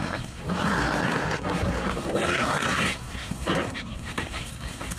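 American Bully puppies growling while they play-fight over a sock toy. The rough growling is loudest for about the first three seconds, then dies down to a few short, quieter sounds.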